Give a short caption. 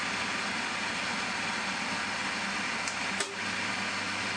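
Sharp metal clicks and knocks while the bit in the drill chuck is changed from a centre drill to a tapping-size drill.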